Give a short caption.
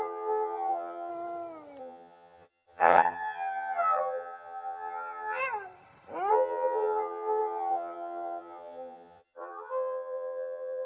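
Wolves howling in chorus, several voices overlapping, each long howl sliding down in pitch, with short rising-and-falling yelps between.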